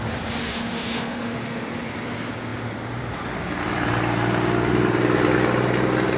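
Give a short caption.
A motor vehicle passing by.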